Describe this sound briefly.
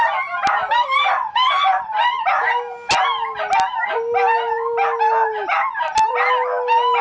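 Three dachshunds and a Scottish terrier howling in chorus: high, wavering howls and yips overlap throughout.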